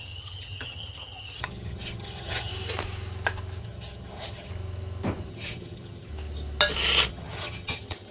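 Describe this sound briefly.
Knives and forks clicking and scraping on plates as steak is cut and eaten, over a steady high tone.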